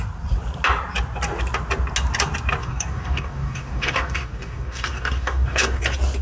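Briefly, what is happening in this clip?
Irregular clicks, knocks and scrapes of flexible metal electrical conduit and its fitting being handled and pushed into the electrical compartment of an outdoor air-conditioning condenser, over a steady low rumble.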